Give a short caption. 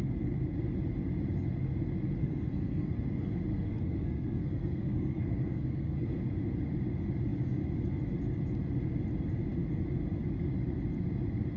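Steady cabin noise inside a Boeing 737-900ER in flight: a deep, even rumble of the engines and airflow past the fuselage, with a faint steady high tone over it.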